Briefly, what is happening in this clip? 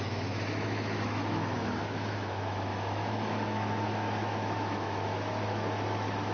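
Plasser & Theurer 09-3X track tamping machine running steadily: a constant low engine hum with a fainter higher whine above it.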